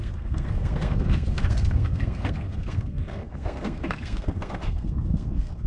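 Wind buffeting the microphone on an open boat as a steady low rumble, with scattered light clicks and knocks through it.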